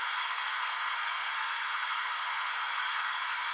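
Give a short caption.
Steady loud hiss like white noise, with no pitch, strokes or rhythm.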